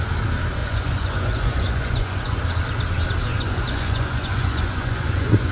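A small songbird singing a fast run of short, high, downward-sliding notes, about four or five a second, over faint steady outdoor background noise. A single brief bump comes near the end.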